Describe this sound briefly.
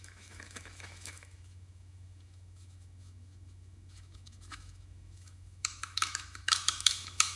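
Hands handling hollow plastic toys and foam beads over a tray of slime.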